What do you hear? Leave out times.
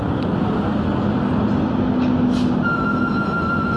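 Loud, steady city street traffic and construction-site din.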